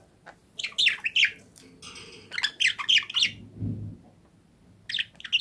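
Budgerigars chirping in three quick bursts of rapid, high chirps: about half a second in, around two and a half seconds in, and near the end.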